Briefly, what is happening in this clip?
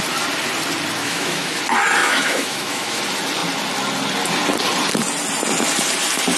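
Sugar syrup boiling in a pan on a gas stove with a steady bubbling sizzle, and a steel spoon clinking against the pan a few times as it is stirred.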